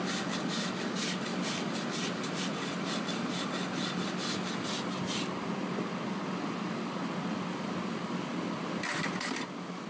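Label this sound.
hoof rasp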